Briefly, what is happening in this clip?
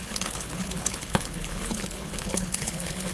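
Beaten egg sizzling in a hot, oiled rectangular egg-roll pan while a wooden utensil works and folds the setting egg.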